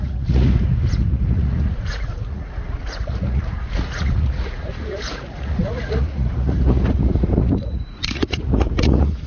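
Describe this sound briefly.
Wind buffeting the microphone in uneven gusts, a low rumble that swells and fades, with scattered sharp clicks from spinning fishing reels being worked.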